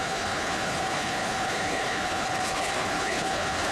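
Steady whirring hum of running factory machinery, with one constant mid-pitched whine held throughout and a slight swell in level partway through.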